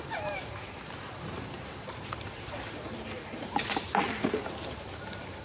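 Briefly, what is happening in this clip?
Forest ambience with a steady, high-pitched insect drone.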